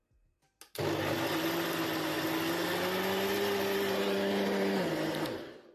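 Countertop blender motor switching on with a click about half a second in and running steadily, blending chunks of watermelon, mango, pineapple and melon into juice; its pitch rises slightly as it runs, then it winds down and stops near the end.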